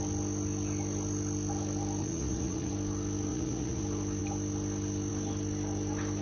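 Steady machine hum with a constant high-pitched whine above it, unchanging throughout, with a few faint small clicks.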